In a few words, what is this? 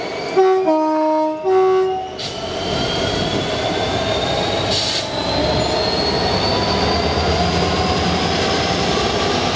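diesel locomotive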